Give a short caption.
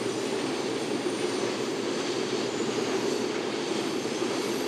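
Long freight train of red wagons running past below, a steady rumble of wheels on rail.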